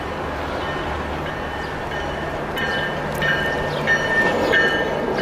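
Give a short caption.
GO Transit bilevel commuter train rolling past, its rumble growing louder as it nears.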